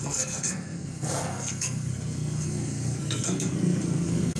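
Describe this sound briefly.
Angle grinder working on steel.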